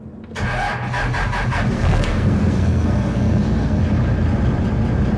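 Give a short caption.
Boat engine started with a push-button starter.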